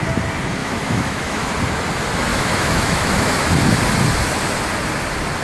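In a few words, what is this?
wind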